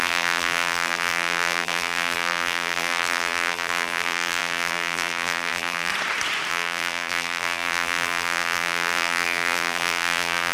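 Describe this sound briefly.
Audience applauding.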